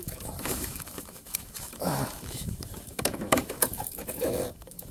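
Irregular knocks, taps and rustling from handling on a plastic fishing kayak.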